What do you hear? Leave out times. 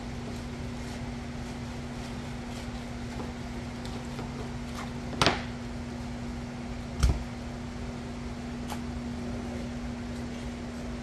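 A steady machine hum, like a fan or cooling unit running, holds one constant tone. Over it come a few faint clicks and knocks from knife and hand work on a plastic cutting board.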